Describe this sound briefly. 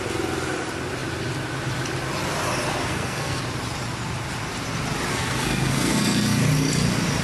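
Street traffic.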